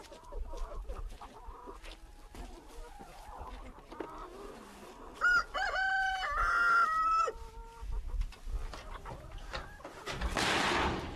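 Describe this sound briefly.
Chickens clucking in a wire-sided chicken tractor.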